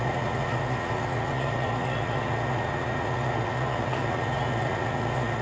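Audichron STM-100M-T time-and-temperature announcing machine running between announcements: a steady motor hum with a low drone and a faint high whine.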